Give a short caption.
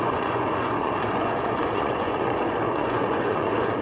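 Model train running along the track, heard from on board the coach: a steady rolling rumble of wheels and running gear.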